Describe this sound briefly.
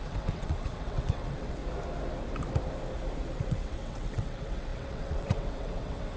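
Typing on a computer keyboard: irregular key clicks, over a steady low hum.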